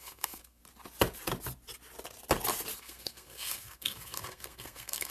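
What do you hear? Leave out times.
Cardboard packaging being handled: a stiff inner tray and box pieces lifted out and set down, giving irregular scraping, rustling and light knocks.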